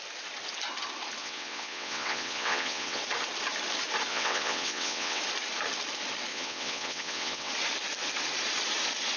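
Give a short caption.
Rice frying in a small square mess-kit frying pan.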